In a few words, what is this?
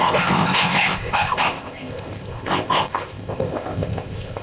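poultry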